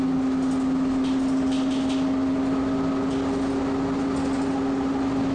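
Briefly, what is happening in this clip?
Nova Bus transit bus driving at road speed, heard from inside the cabin near the front: a steady drivetrain hum over engine and road noise, with a few brief rattles.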